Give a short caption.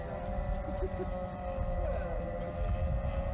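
Outboard hydroplane racing engines running at a steady high pitch out on the course, with wind rumbling on the microphone.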